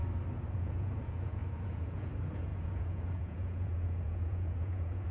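Steady low drone of an MBTA commuter rail train approaching along the track, its diesel locomotive running under load.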